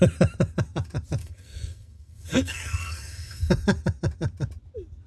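A man laughing in two bouts of quick repeated bursts, with a pause of about a second between them.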